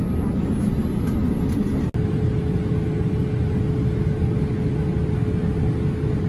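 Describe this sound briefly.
Airliner cabin noise in flight: a steady, loud rush of engine and airflow noise.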